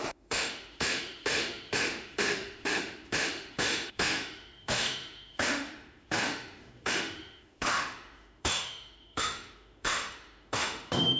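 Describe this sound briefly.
Acetylene torch flame hissing steadily while it heats the wheel bearing's mounting flange on the drum-brake backing plate.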